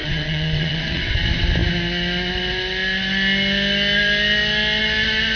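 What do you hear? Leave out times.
Spec Racer Ford Gen3 race car heard from its open cockpit, its 1.6-litre Ford four-cylinder engine pulling hard with rising pitch.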